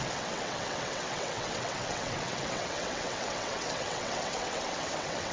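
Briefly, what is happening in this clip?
Rain falling steadily in a thunderstorm, an even, unbroken hiss.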